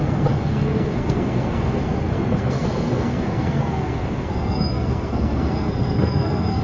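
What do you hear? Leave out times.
Inside a moving 2010 NABI 416.15 40-foot suburban bus: the Cummins ISL9 diesel engine and road noise run steadily.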